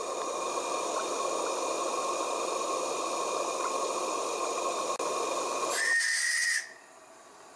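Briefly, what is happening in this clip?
A live-steam garden-railway locomotive hissing steadily while it stands.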